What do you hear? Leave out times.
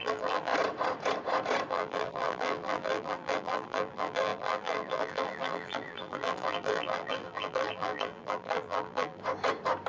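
Quick, repeated back-and-forth scraping of a small hand tool on the rusty relay terminals of an old RV furnace, cleaning the rust off the contacts.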